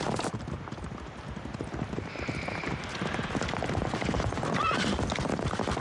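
Hoofbeats of several horses galloping on hard, dusty ground, a rapid clatter of strikes. It grows softer for a couple of seconds about half a second in, then louder again.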